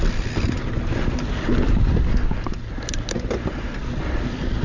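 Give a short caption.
Santa Cruz 5010 mountain bike rolling along dusty dirt singletrack: steady tyre noise on the dirt, with scattered clicks and rattles from the bike over bumps.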